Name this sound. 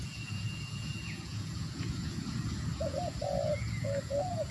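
dove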